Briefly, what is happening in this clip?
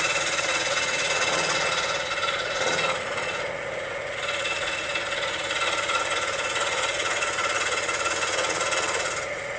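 RBI Hawk 226 scroll saw running steadily, its reciprocating blade cutting through wood.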